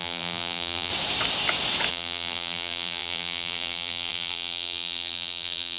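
A high-pitched, insect-like chorus that fades in and grows steadily louder, with a faint click about one and a half seconds in.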